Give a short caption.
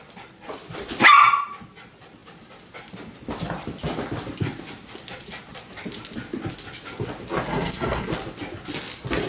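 Bichon frise barking excitedly at a laser pointer's dot.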